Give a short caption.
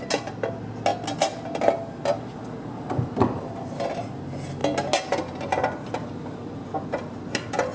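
Cordless impact driver working the hydraulic pump's mounting bolts in short, irregular bursts, with metallic clinks of tools and parts, over a steady low hum.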